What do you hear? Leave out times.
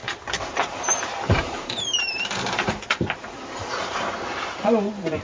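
A wooden cabin door with a metal hook latch is unhooked and opened: sharp clicks and knocks.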